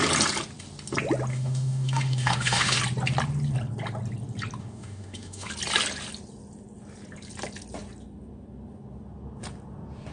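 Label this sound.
sponge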